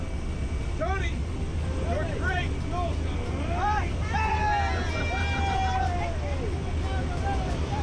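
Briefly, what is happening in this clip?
Loud, steady rumble of a jump plane's engine and the wind in the cabin, with the door open at altitude. Indistinct voices call out in short bursts over the noise.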